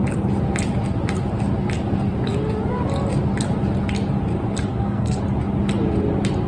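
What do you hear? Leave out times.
A person chewing crispy fried chicken close to the microphone, with crisp crunches at irregular intervals over a steady low hum.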